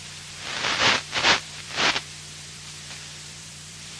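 Steady low electrical hum on the audio feed, with three short noisy sounds in quick succession about half a second in.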